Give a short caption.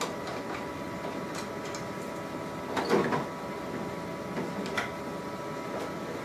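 Plastic clicks and knocks as the heated roller assembly of a Zebra ZXP Series 8 laminator is unlatched and slid out.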